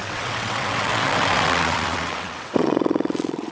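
A car driving past on a wet road, its tyre noise swelling and fading. About two and a half seconds in, a louder fast buzzing rattle starts suddenly and dies away.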